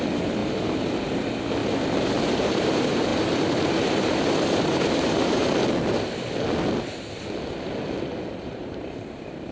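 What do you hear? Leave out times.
Motorcycle engine running on the move, its pitch rising and falling with throttle and gear changes. The noise swells to a loud rush while overtaking a truck.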